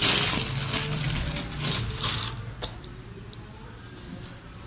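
Rustling handling noise in two hissy bursts, followed by a few light clicks.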